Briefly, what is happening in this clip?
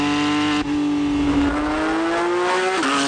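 Porsche 991 GT3's naturally aspirated flat-six, breathing through an Armytrix valvetronic exhaust, accelerating hard through the gears.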